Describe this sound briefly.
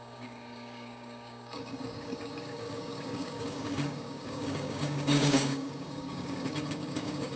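Baileigh TN-300 hole saw tube notcher: its half-horsepower motor and gearbox run with a steady hum.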